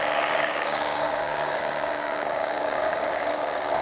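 Cordless drill boring into concrete, starting suddenly and running steadily without a break.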